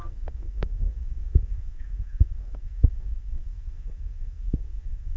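A steady low rumble with soft thumps and clicks at irregular intervals, from wind and handling noise on a handheld phone microphone.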